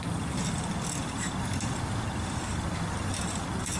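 Starter tap in a T-handle tap wrench being turned slowly by hand, cutting an M4 thread in a metal part, giving a few faint clicks and ticks over a steady low hum.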